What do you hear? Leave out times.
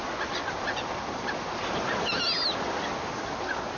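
Ocean waves washing in and out.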